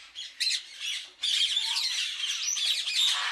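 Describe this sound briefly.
A flock of Indian ringneck parakeets squawking, many rapid high-pitched calls overlapping without a break.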